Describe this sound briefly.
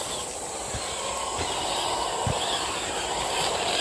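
Electric motors and geartrains of two RC rock crawlers, a GMADE GS02F Rubicon and a Twin Hammer clone, whining as they crawl over rock, swelling and easing with the throttle, with a few sharp clicks.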